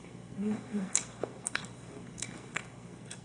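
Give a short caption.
Mouth chewing a large wad of chewy Lemonheads and Friends candies: scattered wet clicks and smacks.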